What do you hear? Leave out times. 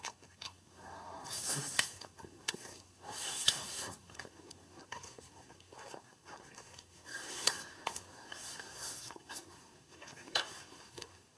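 Close-miked chewing of Buldak-getti noodles (Jjapaghetti mixed with Buldak spicy noodles), with many wet clicks of the mouth.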